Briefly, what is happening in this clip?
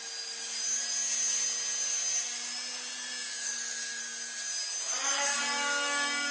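Electric motor and propeller of an indoor aerobatic model airplane, whining as the throttle is worked.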